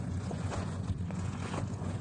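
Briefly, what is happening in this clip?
Tissue paper crinkling and rustling as it is handled and peeled back from around a doll, with many small crackles over a steady low hum.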